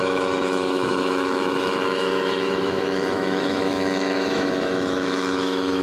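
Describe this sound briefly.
REMO-H unmanned crop-spraying helicopter running.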